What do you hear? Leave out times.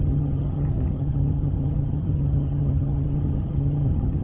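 Steady low rumble of a car's engine and tyres on the road, heard from inside the cabin while driving at a steady speed, with a few faint knocks along the way.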